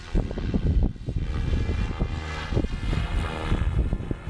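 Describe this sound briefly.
SAB Goblin 570 electric RC helicopter flying overhead: a steady whine from its rotor and motor, shifting in pitch as it manoeuvres, over a gusty low rumble from wind on the microphone.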